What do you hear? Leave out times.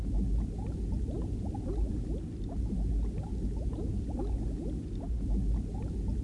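Continuous underwater bubbling and gurgling of water: a dense low rush full of many small pops.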